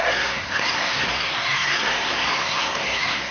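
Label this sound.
RC car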